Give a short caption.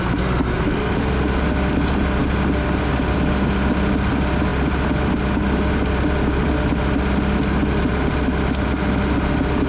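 Cat D3 bulldozer's diesel engine working steadily as the dozer pushes felled trees and brush, heard from the operator's seat.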